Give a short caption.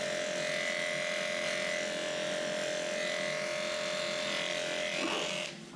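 Cordless electric dog clipper running with a steady hum as it trims a dog's coat.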